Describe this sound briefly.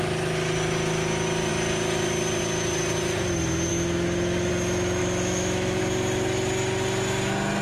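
Chevy SS's V8 pulling hard on a chassis dyno.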